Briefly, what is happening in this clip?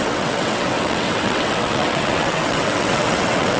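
Waves and surf rushing in choppy swell.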